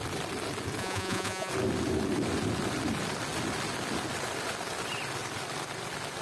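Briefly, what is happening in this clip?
Heavy rain falling on tent and tarp fabric.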